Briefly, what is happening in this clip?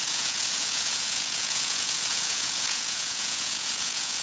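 Major League Pyro 'Freak Show' fountain firework spraying sparks with a steady hiss and crackle.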